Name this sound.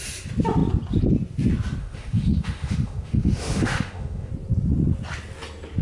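dog chewing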